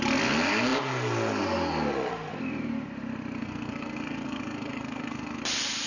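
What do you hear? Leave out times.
Audi A4 B8 sedan's engine through an aftermarket Armytrix quad-tip exhaust, idling and revved hard five or so times, each rev rising and falling back to idle.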